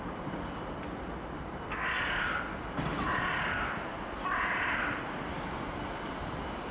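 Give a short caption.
A large flock of crows calling at their roost.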